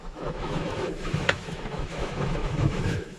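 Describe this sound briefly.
Hands scraping and shifting loose, sandy cave dirt.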